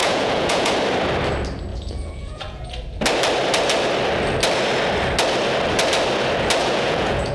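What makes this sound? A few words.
pistol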